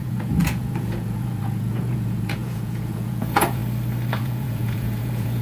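A click as the tone arm of a 1949 Admiral 6F11-N radio-phonograph is set down. Then the needle runs in the record's lead-in groove over a steady amplifier hum, with a few scattered ticks and pops.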